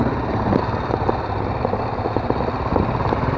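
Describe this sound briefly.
BMW G 310 GS single-cylinder engine revved.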